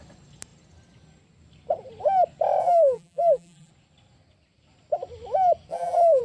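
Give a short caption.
Spotted dove cooing.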